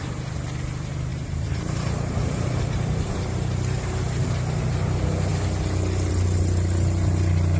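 Engine of a homemade wooden jet ski running at speed across choppy water, a steady drone that grows louder as the craft comes closer, over wind and water noise.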